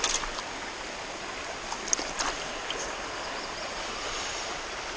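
Shallow river running over rocks: a steady rush of water. A few brief splashes and clicks come just after the start and again about two seconds in.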